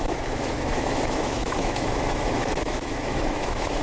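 Kawasaki KLR 650 dual-sport motorcycle riding over loose rock: its single-cylinder engine runs steadily under a dense rumble from the tyres and stones, with a few brief knocks.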